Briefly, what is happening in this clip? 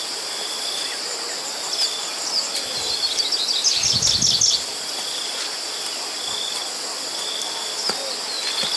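Insects chirring in chorus.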